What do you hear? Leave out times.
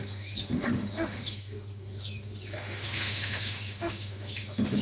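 Chickens calling: a continuous run of quick, high, falling peeps with some clucking. There are occasional knocks and clinks, over a steady low hum.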